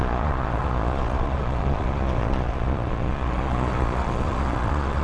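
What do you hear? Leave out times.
Steady city road traffic with a low rumble, heard from a moving bicycle.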